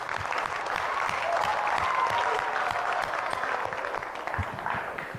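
Audience applauding, with single claps standing out over a murmur of voices; the clapping dies away about four seconds in.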